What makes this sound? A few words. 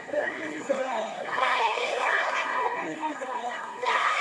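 crowd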